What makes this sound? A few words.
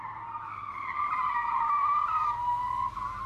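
squeal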